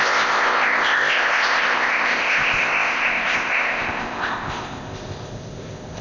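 Audience applauding in a large hall, loud at first and dying away about four and a half seconds in.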